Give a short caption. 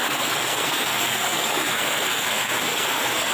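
Shallow, rocky mountain stream rushing and splashing over boulders and stones: a steady, even rush of running water.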